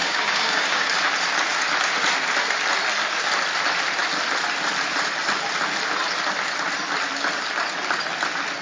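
Crowd applauding, a dense steady clapping that tapers off slightly toward the end.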